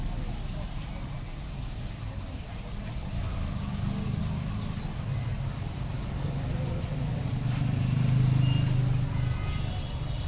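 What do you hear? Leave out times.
Ambient street noise: a steady low traffic rumble broken by several short vehicle-horn toots, with indistinct voices in the background.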